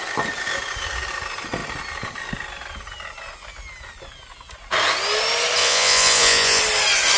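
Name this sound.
power saw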